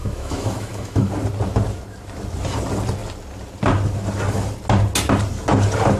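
Churro dough of flour and hot water being mixed by hand and wooden spoon in a stainless steel pot. Soft rubbing and scraping gives way to several short, sharp knocks and scrapes against the pot in the last few seconds as the dough thickens.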